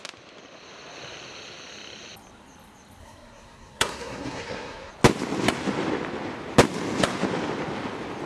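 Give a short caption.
Primed Pyrotechnics 1.3G firework barrage cakes firing.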